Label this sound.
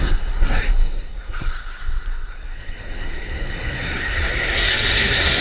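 wind noise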